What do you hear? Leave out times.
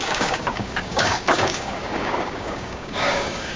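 Film sound from a fishing boat.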